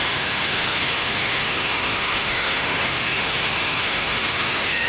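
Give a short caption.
Table saw running steadily as a block of timber is fed through the blade, cutting wood.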